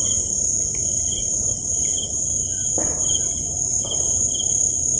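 Insects calling: a steady high-pitched trill, with a second, lower call pulsing about twice a second.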